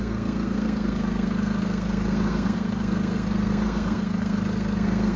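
Harbor Freight Predator 420, a 13 hp single-cylinder four-stroke engine driving a Swamp Runner surface-drive mud motor, running steadily and loudly at an even, unchanging speed.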